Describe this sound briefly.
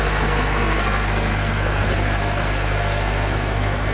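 Heavy equipment engine running steadily at a constant speed, driving a hydraulic conveyor that carries soil up into a dump trailer.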